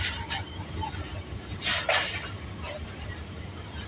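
Outdoor ambience: a steady low rumble with a few short hissing scuffs, twice early on, a pair near the middle, and one more at the end.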